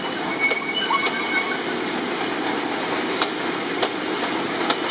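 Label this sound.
diesel train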